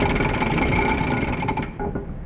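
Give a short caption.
A sailing yacht's cockpit winch ratcheting as a line is wound onto it.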